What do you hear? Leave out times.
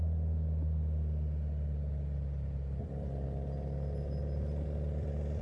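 Suzuki Hayabusa's inline-four engine running at a steady speed.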